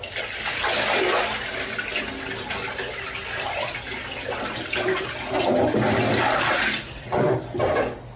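Water sloshing and splashing in a plastic washbasin as it is lifted, tipped and carried, with a louder splashing spell about two-thirds of the way through.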